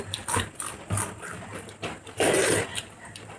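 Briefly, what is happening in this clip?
People eating rice and khichuri with their hands: wet chewing and lip smacking in a run of short clicks and smacks.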